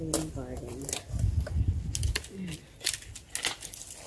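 Long-handled loppers snipping through dry branches: a sharp cut near the start and two more close together near the end, the last the loudest, with a low rumble about halfway through.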